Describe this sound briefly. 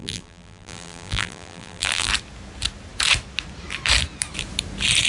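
3D-printed plastic zipper fidget worked by hand: the slider is run back and forth along the printed teeth, giving a series of short rattling zips and clicks with brief pauses between them.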